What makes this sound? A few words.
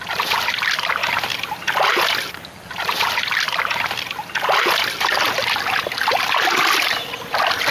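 water splashing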